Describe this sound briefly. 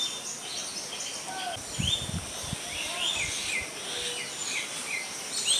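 Many small birds chirping and twittering in short, high calls over a steady high-pitched whine.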